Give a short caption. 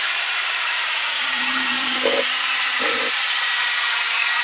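Corded Black+Decker drill running steadily with a sanding pad pressed on a wet plastic headlight lens: an even whir with a thin high whine.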